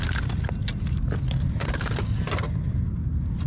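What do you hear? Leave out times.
Steady low rumble of wind on the microphone.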